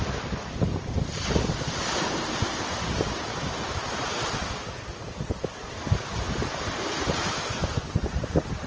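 Small ocean waves breaking and washing up the sand, the surf hiss swelling about every three seconds. Wind buffets the microphone with a low rumble underneath.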